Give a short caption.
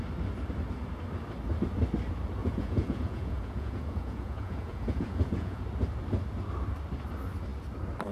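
Passenger train carriages rolling along the track and moving away, a rumble of wheels on rails that slowly fades.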